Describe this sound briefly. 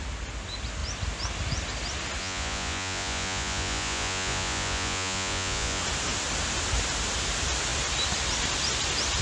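Steady rushing hiss of a small waterfall and its stream.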